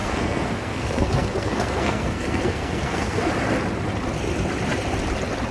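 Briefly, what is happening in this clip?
Seawater washing and surging, swelling and easing a few times like waves moving over rocks.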